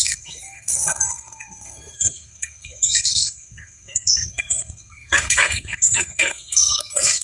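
Small birds chirping in short, high notes scattered through the clip. A run of rustling, clicking noises begins about halfway through.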